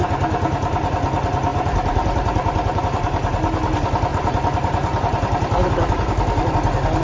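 Motorcycle engine idling steadily, with an even, rapid low beat that holds the same pace throughout.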